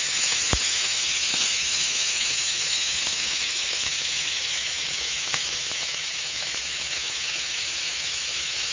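Masala-coated whole fish shallow-frying in oil in a pan: a steady sizzle with a few small pops, the clearest about half a second in.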